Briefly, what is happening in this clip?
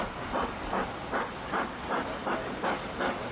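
LMS Stanier Black Five 4-6-0 steam locomotive pulling away from a stand.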